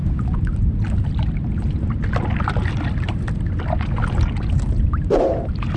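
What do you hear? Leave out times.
Steady low rush of wind and water around a small wooden outrigger fishing boat at rest on the sea.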